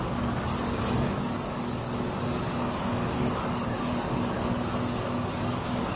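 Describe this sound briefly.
Bus engine and road noise heard from inside the cabin while driving at speed.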